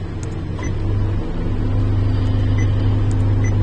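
Steady low hum inside a car cabin, getting louder about a second in, with a few faint ticks.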